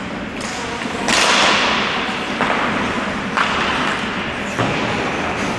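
Ice hockey play in an echoing rink: skate blades scraping the ice and sharp clacks of stick and puck, about three of them in the second half. A loud scraping rush comes about one and a half seconds in and fades quickly.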